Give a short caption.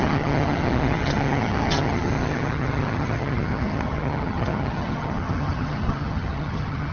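Road traffic on a wet road.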